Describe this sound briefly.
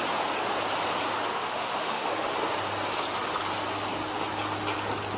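Steady rushing noise of broken concrete and rubble pouring down a building under demolition, over the low steady hum of the demolition machine's engine.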